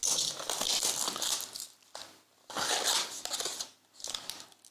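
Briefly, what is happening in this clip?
Hands handling and opening a small cardboard trading-card box, in short rustling bursts.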